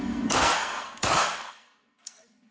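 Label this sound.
pistol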